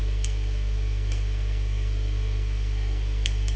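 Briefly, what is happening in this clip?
Steady low electrical hum with a few faint, scattered clicks of a computer mouse being used.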